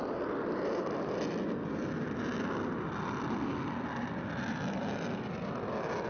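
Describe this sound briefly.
F-22 Raptor jet fighter's twin Pratt & Whitney F119 turbofans at takeoff power.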